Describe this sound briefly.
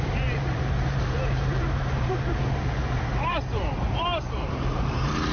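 Car running at highway speed with the window down: loud wind and road noise over a steady low engine hum.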